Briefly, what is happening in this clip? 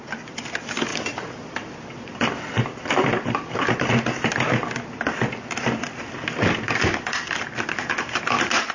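Clear plastic dust bin of a Dyson DC65 upright vacuum being emptied by hand.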